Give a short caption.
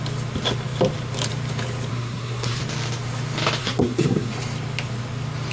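Small clicks and knocks of objects being handled and set down on a workbench.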